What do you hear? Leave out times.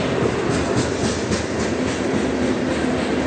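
Freight cars rolling past close by, a steady, loud rumble of steel wheels on the rails that carries on without a break.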